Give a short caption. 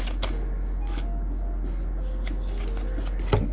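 A tarot deck being shuffled overhand by hand: an irregular patter of soft card clicks and slaps, in several bunches, over a steady low hum.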